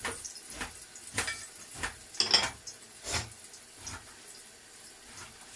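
Kitchen work sounds: a slow, uneven series of about seven short knocks and clatters that die away after about four seconds.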